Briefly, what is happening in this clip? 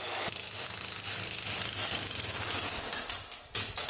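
Corded electric demolition hammer driving a chisel bit into a stone flagstone floor. It runs in long bursts, stopping briefly several times.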